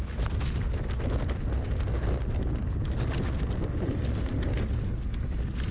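Mountain bike riding down a dirt trail: a steady rumble of wind on the microphone, with the tyres and frame rattling and clicking over the rough ground many times a second.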